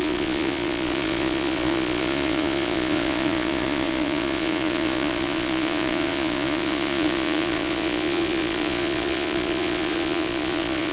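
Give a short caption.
TBS Discovery Pro quadcopter's electric motors and propellers, recorded from the camera on the aircraft, giving a steady whine that wavers slightly in pitch over wind rush. A thin, constant high tone sits above it.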